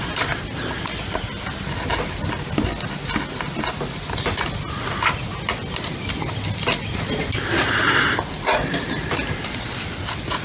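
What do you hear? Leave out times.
A carving gouge pushed by hand through wood, paring out small chips: faint, irregular sharp clicks and short slicing scrapes as the edge bites and chips break free.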